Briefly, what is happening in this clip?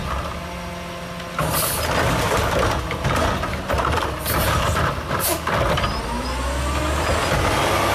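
Mack LR garbage truck's Curotto-Can automated arm grabbing a wheeled trash cart and tipping it, with a run of sharp bangs and clatter as the cart is shaken empty, over the truck's idling diesel.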